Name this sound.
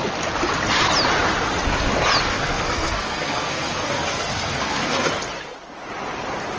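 river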